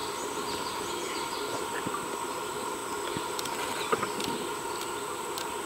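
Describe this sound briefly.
Forest ambience: a steady drone of insects.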